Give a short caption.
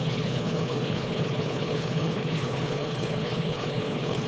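Steady background hum and hiss with a few faint steady tones running through it: room tone picked up by the microphone between spoken remarks.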